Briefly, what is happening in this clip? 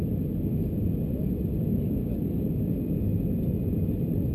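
Airbus A319-114 cabin noise in flight: its CFM56 turbofan engines and the airflow along the fuselage give a loud, even low rumble, with a faint steady whine above it.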